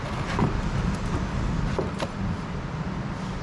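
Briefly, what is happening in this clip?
Hand tools clicking and tapping now and then against the removed fuel injection pump of a Cat D6B dozer while it is opened up to free its gummed-up, stuck rack. Under the clicks runs a steady low rumble.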